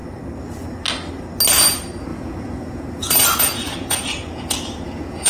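Sharp plastic clicks and clacks as a KES pressure-balancing shower valve cartridge is pried open with a small screwdriver and its end cap comes off, about six in all with a cluster about two-thirds of the way through. A few have a short high ring, as a metal tool knocks on the hard parts or the table.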